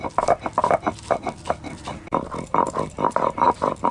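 Ginger and garlic being ground by hand on a grinding stone: a run of uneven scraping, crushing strokes, several a second.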